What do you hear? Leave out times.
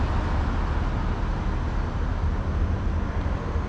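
City street traffic: a steady rumble of passing cars and buses.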